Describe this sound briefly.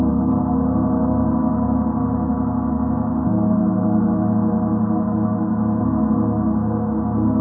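Chiron gong, a large tuned planetary gong, played with a mallet: one unbroken wash of many steady overtones with a slow pulsing in the low notes.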